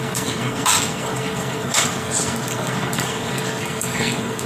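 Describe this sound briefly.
Scattered clinks and taps of a steel spoon against a steel plate as paneer stuffing is scooped onto rolled-out paratha dough.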